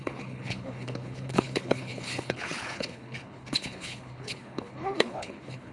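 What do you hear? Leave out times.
Tennis rally on a hard court.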